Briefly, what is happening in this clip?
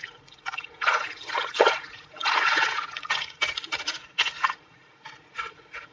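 Hands squelching and slapping wet mud and muddy water, in short irregular bursts.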